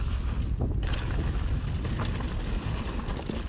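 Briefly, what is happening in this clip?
Mountain bike descending a dry dirt trail at speed: steady wind rumble on the microphone and tyre noise over loose dirt, with short knocks and rattles from the bike over bumps.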